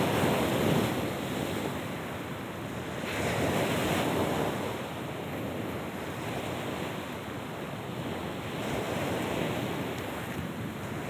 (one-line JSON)
{"title": "Roll forward waves, Russia, The White Sea. - Roll forward waves.", "date": "2015-06-21 23:30:00", "description": "Roll forward waves.\nНакат волны.", "latitude": "63.91", "longitude": "36.93", "timezone": "Europe/Moscow"}